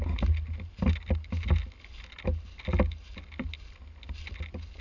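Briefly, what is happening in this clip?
Irregular knocks, clicks and rustles from a body-worn camera and gear jostling as the wearer walks over a dry forest floor, over a low handling rumble.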